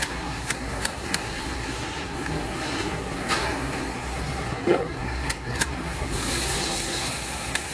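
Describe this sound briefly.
A steady motor-like drone with many small metallic clicks and scrapes over it, from hand-tool work on a steel centre shutter lock case.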